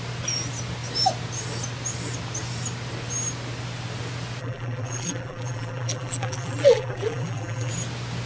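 Dog whining: faint high squeaks on and off, with two short falling whimpers, the louder one a little before the end.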